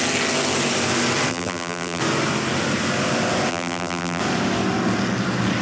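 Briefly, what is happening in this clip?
Engines of several Sportsman dirt-track race cars running at racing speed around the oval, a loud continuous drone of overlapping engine notes that shift as the cars pass along the fence.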